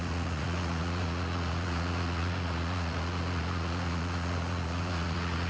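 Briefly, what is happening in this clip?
Single-engine propeller airplane in cruise flight: the piston engine and propeller drone steadily at a constant pitch under a continuous rush of wind noise.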